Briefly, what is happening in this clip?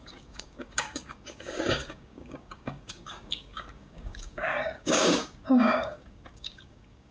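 Close-up eating sounds: chewing with many small mouth clicks, broken by a few louder bursts.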